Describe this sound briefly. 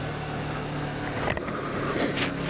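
Motorcycle engine running as the bike rides along at low speed.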